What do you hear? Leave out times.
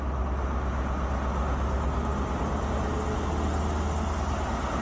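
Diesel engine of a CrossCountry HST Class 43 power car running with a deep steady drone as the power car goes past close by and draws away.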